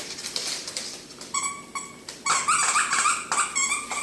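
A puppy whining and yipping in play: a string of short, high-pitched cries starting about two seconds in.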